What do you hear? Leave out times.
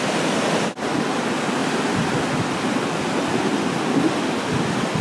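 Small surf breaking and washing up a sandy beach: a steady hiss of moving water.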